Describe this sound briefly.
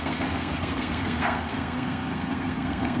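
Diesel engine of a Hyundai HX200SL crawler excavator running hard as it digs limestone and swings, with a few sharp knocks of rock and bucket, and a dump truck's engine running alongside.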